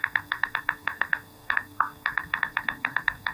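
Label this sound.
phone keyboard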